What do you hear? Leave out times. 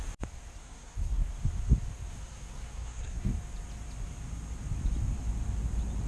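Wind buffeting the microphone on an open riverbank, an uneven low rumble that swells and eases in gusts.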